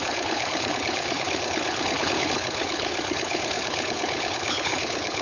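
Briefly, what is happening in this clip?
Harley-Davidson Sportster's V-twin engine running as the motorcycle rides along, with wind rushing over the microphone.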